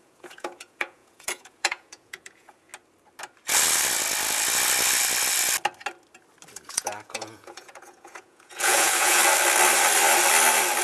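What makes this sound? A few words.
cordless ratchet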